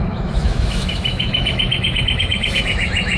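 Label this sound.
bird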